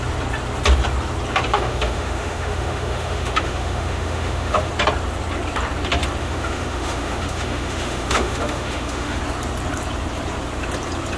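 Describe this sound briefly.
Hand net working through aquarium water, with scattered splashes and knocks of the net and bowl as fish are caught, over a steady low machine hum from the fish-room equipment.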